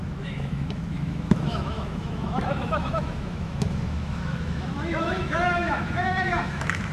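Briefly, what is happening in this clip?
Outdoor football kickabout: players' distant shouts and calls, with a few sharp thuds of the ball being kicked, over a steady low hum.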